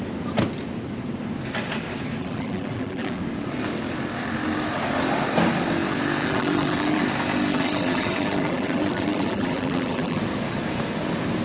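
City street traffic with a vehicle passing, its low hum swelling about a third of the way in, and a few sharp clicks or knocks.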